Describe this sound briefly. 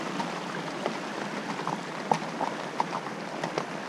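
Haflinger horses walking in a group, their hooves clip-clopping in a dense, irregular patter on a forest track, heard from the saddle.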